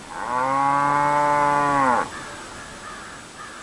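A cow mooing: one long call of about two seconds that drops in pitch as it ends.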